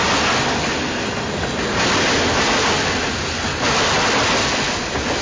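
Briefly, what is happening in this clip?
Freight cars of a manifest train rolling past close by.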